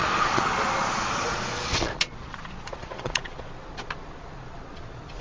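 2005 GMC Canyon's power window motor running steadily and stopping just over one and a half seconds in. Then several light clicks as the dashboard radio buttons are pressed.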